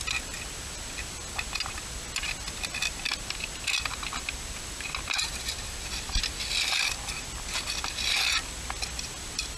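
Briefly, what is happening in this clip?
Irregular light clicks and short scrapes of hard objects against rock and broken shell, as a hand works a small metal tool into a rock crevice.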